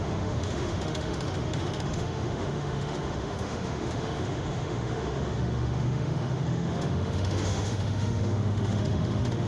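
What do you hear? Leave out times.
Interior ride noise of a 2020 Gillig BRT hybrid-electric transit bus under way: steady road and drivetrain noise through the cabin.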